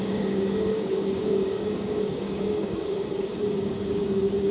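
Airbus A320neo's CFM LEAP-1A turbofan engines running steadily at low taxi power: a constant two-note hum over a rushing sound.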